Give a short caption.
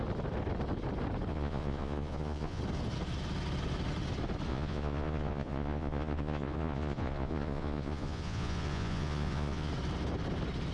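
Raj Hamsa X-Air Hanuman ultralight's engine and propeller running steadily as the aircraft taxis on the runway, heard from inside the open cockpit with wind rushing over the microphone.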